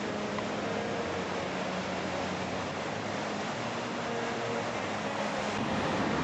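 Steady rushing roar of breaking ocean surf, with a few faint held tones underneath.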